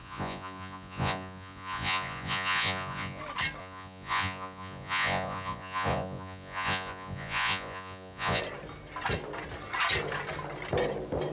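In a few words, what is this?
shaman drum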